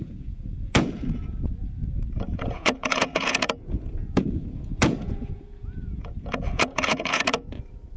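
Precision rifle firing three loud shots about four seconds apart, with bursts of clatter between the shots and a steady low rumble underneath.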